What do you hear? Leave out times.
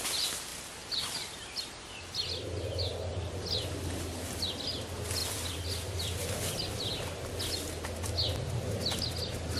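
Small woodland birds calling all through.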